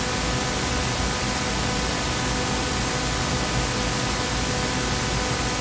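Steady electrical static hiss with faint steady hum tones and no beep: the Apple IIe is not giving its startup beep on reset.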